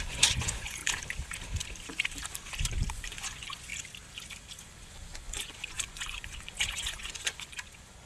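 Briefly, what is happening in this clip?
Water splashing, dripping and trickling as yard-long beans, a tomato and eggplants are washed by hand in a water-filled aluminium basin, in irregular light splashes.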